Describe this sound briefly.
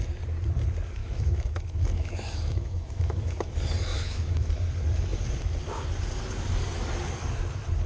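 Steady low rumble of wind and road vibration on a handlebar-mounted camera on a bicycle climbing a hill road, with scattered sharp clicks from the bike.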